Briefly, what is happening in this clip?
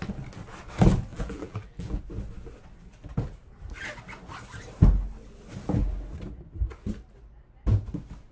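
Cardboard shipping box being opened and handled by hand.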